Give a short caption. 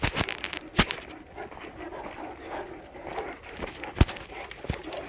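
Great Dane making dog sounds close by, over footsteps on a stony dirt path: a run of crunches and clicks with several sharp knocks.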